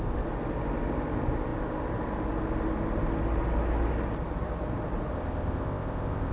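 Steady engine and tyre-on-road noise heard inside a car being driven through a bend.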